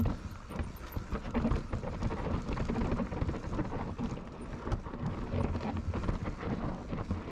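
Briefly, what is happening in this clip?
Lapierre Zesty enduro mountain bike riding down a rough dirt trail, picked up by a chest-mounted GoPro: tyres rolling over dirt and rock, with frequent knocks and rattles from the bike.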